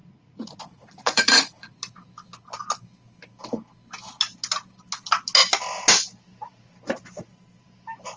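Clear plastic card holders clicking and clacking as trading cards are handled and set down, in scattered short taps. A louder rustling slide and knock come about five and a half seconds in.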